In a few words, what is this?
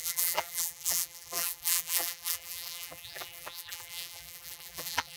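scrub brush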